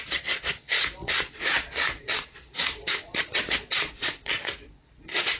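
Quick back-and-forth strokes of a hand nail buffer rasping across dip-powder nails, about five strokes a second. The strokes pause briefly near the end, then come back for a few more.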